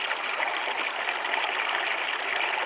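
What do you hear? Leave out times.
Shallow stream of water flowing and splashing over rocks in a small cascade, a steady, unbroken sound.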